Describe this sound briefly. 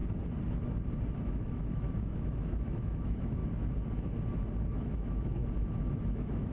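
Steady road noise of a car driving along a wet highway: tyre roar on the wet pavement and engine hum, with a faint steady high whine, heard from inside the car.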